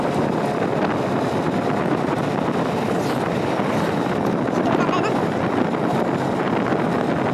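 Steady road and wind noise from a moving vehicle, with wind rushing over the microphone.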